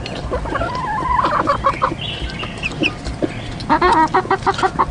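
A chicken clucking in two runs of quick, pitched clucks, one about a second in and another near the end.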